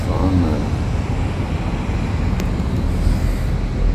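Steady low rumble with a hiss over it, with a few words spoken in the first second and a single click about two and a half seconds in.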